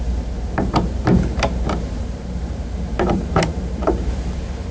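A scattered series of light clicks and taps, about eight in all, as hands and a screwdriver handle the plastic valve body and fittings of an Autotrol 255 water softener control valve while its connections are checked for tightness.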